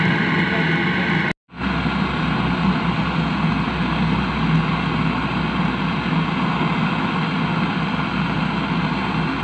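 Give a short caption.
Gas brazing torch burning steadily, a continuous rushing noise, while its flame heats and brazes a copper pipe joint at a refrigerator compressor.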